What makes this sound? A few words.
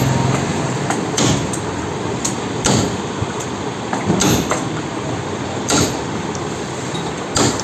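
tool knocks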